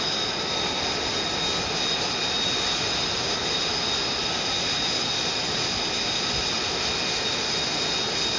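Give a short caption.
F-35B's jet engine running with a steady whine.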